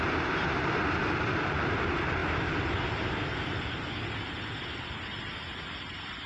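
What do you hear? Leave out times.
Airbus A330-343 airliner on its landing roll.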